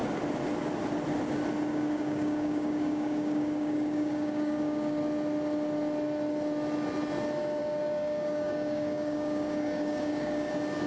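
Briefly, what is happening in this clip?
Automatic tool change CNC router's spindle running at a steady high speed, its bit routing a door-panel groove pattern into MDF: a steady whine over a dense rushing cutting noise.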